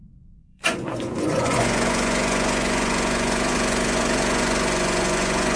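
Film projector running: a steady mechanical clatter over a low, even hum. It starts suddenly with a click about half a second in.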